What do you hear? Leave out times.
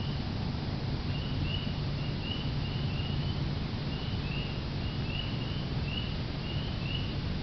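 A steady hiss and low hum from the trail camera.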